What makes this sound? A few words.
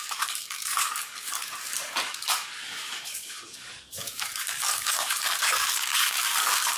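aluminium foil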